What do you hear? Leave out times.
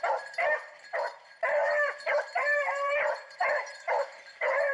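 Rabbit hounds baying on the trail of a swamp rabbit: a fast, almost unbroken run of barking calls.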